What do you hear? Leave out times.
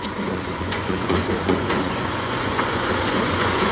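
Isuzu D-Max diesel pickup driving slowly closer, its engine growing louder, towing a paddock-vacuum trailer, with a few sharp clanks.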